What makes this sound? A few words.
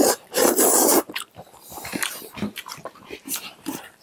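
noodle slurping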